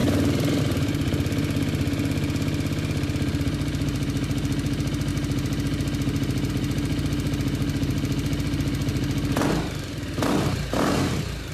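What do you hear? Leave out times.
BMW G310R's single-cylinder engine running through an Akrapovic Racing Line carbon slip-on exhaust.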